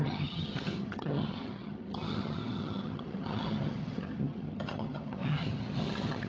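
Handling noises from hand tools and small parts on a vacuum power nozzle's motor and gear: a few sharp clicks and knocks, with a soft steady hiss through the second half.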